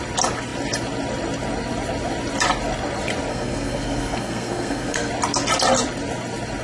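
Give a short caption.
Aquarium gravel siphon drawing water and substrate up its tube.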